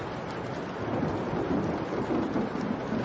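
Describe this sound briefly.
Steady rain falling.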